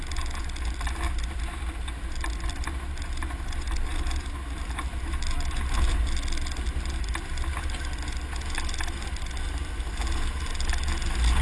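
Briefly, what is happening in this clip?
Truck driving along a dirt trail, heard from a camera mounted outside on the door: steady engine and road noise over a heavy low rumble.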